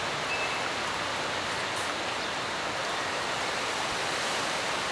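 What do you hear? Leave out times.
Steady, even hiss of outdoor noise.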